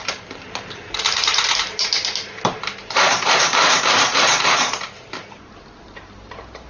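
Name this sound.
food chopper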